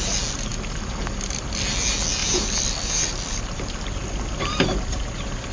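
Steady background noise aboard a drifting river boat: a low, even rumble with water and wind hiss that swells and fades every second or two.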